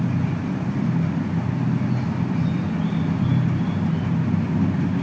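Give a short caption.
Steady low background hum over a faint hiss, unbroken throughout.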